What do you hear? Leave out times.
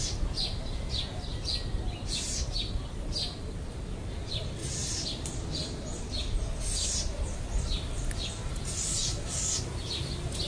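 A wren (ratonera) singing.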